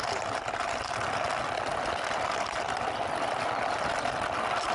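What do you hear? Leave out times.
Small plastic toy scooter pushed by hand along a rough concrete wall, its wheels rolling and scraping as a steady noise with many small clicks.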